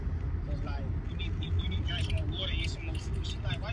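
Steady low rumble inside a car's cabin, with faint, indistinct voices over it.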